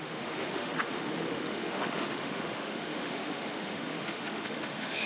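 Steady rushing outdoor noise, most likely wind across the microphone, with a few faint ticks and one short high squeak falling in pitch near the end.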